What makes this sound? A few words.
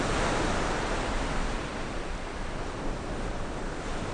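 ocean waves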